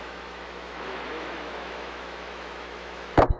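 CB radio receiver hiss: steady static on the open channel between transmissions. It ends with a sharp click about three and a half seconds in, as the other station keys up.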